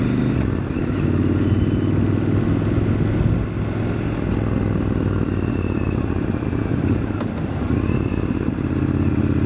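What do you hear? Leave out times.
Triumph Scrambler 1200 XC's 1200 cc parallel-twin engine running under way in city traffic. Its pitch rises and falls several times as the bike accelerates and slows.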